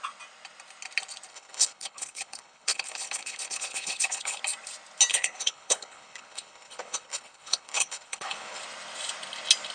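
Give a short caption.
Hand work on the aluminium housing of a Porter-Cable 7724 portable band saw during reassembly. Mallet taps and clinks of small metal parts sound against the casting, along with several bursts of rapid, evenly spaced clicking.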